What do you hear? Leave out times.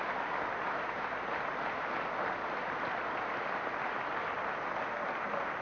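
Audience applauding: a steady, even clapping of many hands, holding at a constant level throughout.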